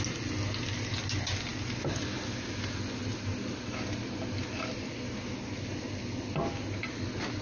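Hot oil sizzling steadily in a frying pan where steak has just been pan-fried, with a few sharp clicks, the loudest about six and a half seconds in.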